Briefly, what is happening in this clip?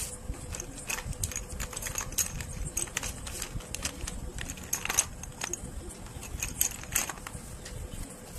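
Sticks of chalk clicking and rattling against each other as they are handled and sorted by hand, in irregular clusters of light taps. A faint steady hum lies behind them.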